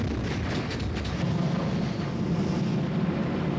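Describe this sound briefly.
Several flamethrowers of a flame-organ sound installation firing together.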